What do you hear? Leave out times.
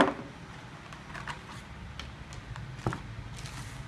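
Handling noise: a few sharp knocks and clicks as small plastic clipper parts and a molded pulp packing tray are picked up and set down on a wooden table, with light rustling in between.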